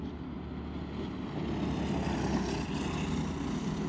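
A pack of racing go-kart engines running at speed, growing louder as the karts come around the turn toward the listener.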